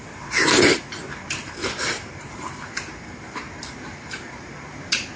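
Close-up eating sounds: a loud mouthful taken off a spoon about half a second in, then chewing with small mouth clicks. Two sharp clicks of a utensil come near the end.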